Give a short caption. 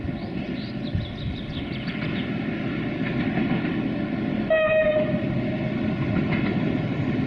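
Approaching diesel multiple unit passenger train sounding its horn.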